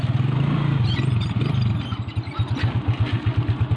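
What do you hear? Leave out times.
Motorcycle engine running under way, with a rapid even firing beat and engine speed rising and falling a little.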